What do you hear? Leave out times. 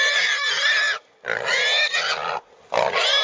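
Wild pig squealing while hunting dogs hold it down: four long, high squeals with short breaks between them.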